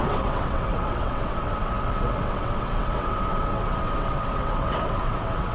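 A steady machine hum with a constant high whine, and a few light clicks near the end.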